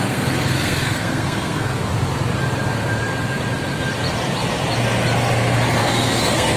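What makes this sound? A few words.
road traffic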